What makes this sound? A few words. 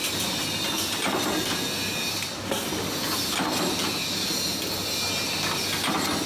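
punch press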